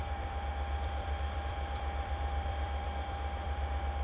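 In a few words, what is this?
diesel locomotive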